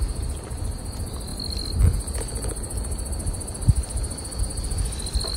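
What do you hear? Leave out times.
Night insects calling in a steady, high-pitched, continuous chorus, with a few faint handling bumps.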